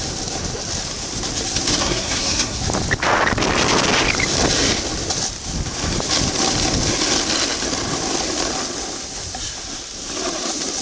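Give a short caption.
Wind rushing over the microphone of a camera carried at speed down a groomed ski run, with edges sliding and scraping on the packed snow.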